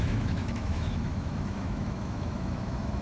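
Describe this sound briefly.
Engine drone and road noise heard inside a Nishitetsu city route bus as it drives up an expressway on-ramp.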